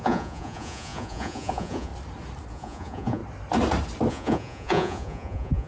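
Plastic car body parts knocking and clunking as they are handled and pushed into place at the front wheel well. One knock just after the start, then a cluster of sharper clunks from about three and a half seconds in.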